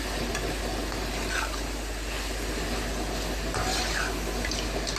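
Chicken frying in oil in a pan, sizzling steadily, while a spoon stirs and mixes it, with a few scattered clicks and scrapes against the pan.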